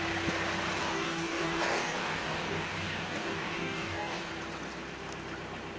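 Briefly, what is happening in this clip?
Narrowboat diesel engine running steadily under way, a low even hum.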